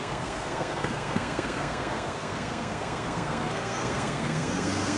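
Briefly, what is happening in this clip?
Steady background rumble of road traffic.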